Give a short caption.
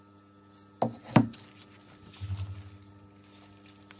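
Handwork on a small wooden icon board.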